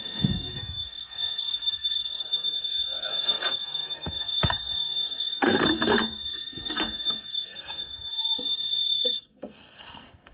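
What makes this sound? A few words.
fire alarm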